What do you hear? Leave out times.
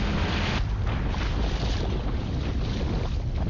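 Outboard motor of an inflatable dinghy running under way, with wind buffeting the microphone and water rushing past.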